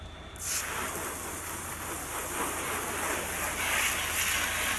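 Water spraying onto a car's hood, starting suddenly about half a second in and hissing steadily.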